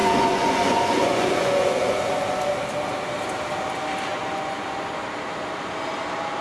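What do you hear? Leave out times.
TER 2N NG double-deck electric multiple unit pulling away from the platform, its traction motors whining in several tones that climb slowly in pitch as it gathers speed.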